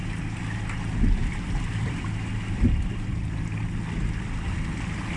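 A boat's engine running steadily with a low hum, under wind and water noise.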